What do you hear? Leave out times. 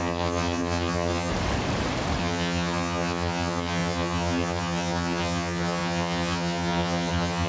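Steady rush of a fast-flowing river, with a JCB backhoe loader's diesel engine running underneath, its low note changing pitch several times as it works.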